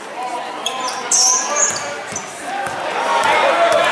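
Basketball bounced on a hardwood gym floor during play, with a few knocks, a brief high squeak about one and a half seconds in, and shouting voices echoing in the hall that grow louder near the end.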